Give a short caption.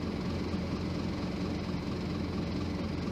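Scania K270IB bus's rear-mounted diesel engine idling steadily at an even low pitch, heard from inside the bus cabin.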